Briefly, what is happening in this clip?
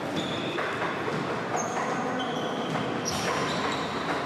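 Basketball sneakers squeaking on a hardwood gym floor: many short, high squeals, scattered throughout, over a steady din in the large hall.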